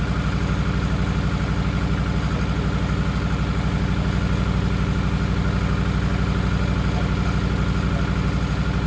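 Nissan Pulsar GTiR's SR20DET turbocharged four-cylinder engine idling steadily with an even, rapid pulse.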